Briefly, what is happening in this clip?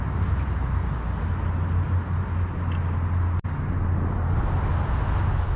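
Car driving on a road: a low, steady engine drone with tyre and road noise.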